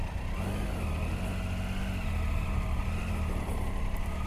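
Adventure motorcycle engine running at low revs as the bike pulls away slowly onto a gravel track, a steady hum that wavers slightly and grows a little louder.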